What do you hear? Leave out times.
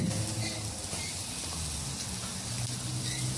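Meat and ribs sizzling over the open fire of a grill, with a steady hiss.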